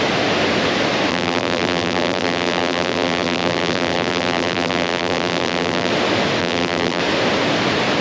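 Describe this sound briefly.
Mountain creek rushing over rocks, a steady noise of flowing water.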